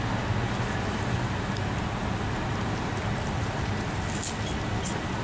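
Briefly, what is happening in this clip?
Road traffic: a steady low engine hum from nearby vehicles with the noise of cars on wet pavement.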